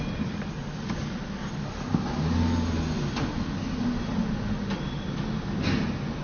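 Steady low rumble of the Vereina car-shuttle train heard from inside a car in its covered wagon, with a thin high squeal on and off and a few light clicks.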